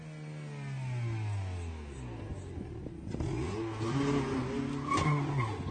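A race car's engine revving hard. Its pitch falls away over the first two seconds, then climbs and drops again several times as the car slides, with a sharp knock about five seconds in.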